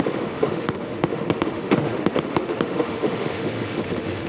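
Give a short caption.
Aerial fireworks bursting in quick succession: a dense run of sharp bangs and crackles over a continuous rumble, with no let-up.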